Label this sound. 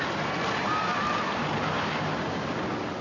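roller coaster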